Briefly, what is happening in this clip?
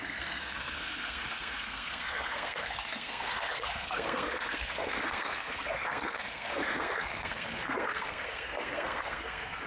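Small stream flowing and water spilling through a beaver dam of sticks.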